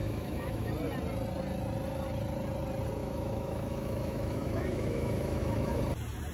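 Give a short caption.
Busy festival-ground ambience: voices mixed with a steady low rumble.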